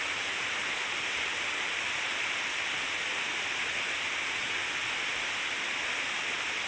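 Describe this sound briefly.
Mountain stream rushing over rocks and small cascades: a steady, even hiss of flowing water.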